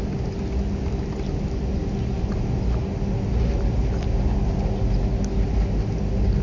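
Steady low rumble under a faint constant hum, with a few faint soft clicks.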